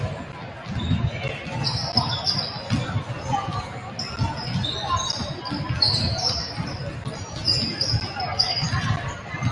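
Several basketballs dribbled on a hardwood gym floor during warm-ups, their bounces overlapping irregularly in a large echoing hall, with short high sneaker squeaks among them.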